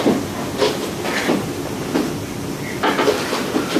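A few soft, irregular clicks and rustles, with no steady hum: handling noise of the phone filming a spinning metal fidget spinner.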